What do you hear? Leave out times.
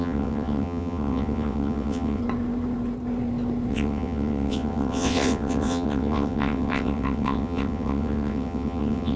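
Close-miked eating: chewing and mouth sounds from a mukbang meal of rice and fried tilapia, with a few sharp clicks as a wooden spoon scoops from the dishes, over a steady low hum.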